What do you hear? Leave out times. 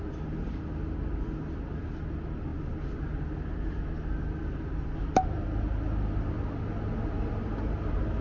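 Steady low rumble of a passenger ferry's engines under way, with a faint hum in it.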